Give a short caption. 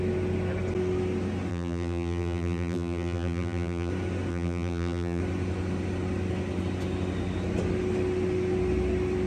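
Steady droning hum of a cupola furnace's air blower, one constant tone over a low rumble.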